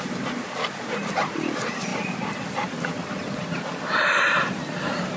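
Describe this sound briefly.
American Staffordshire Terrier panting, with small scattered clicks and rustles.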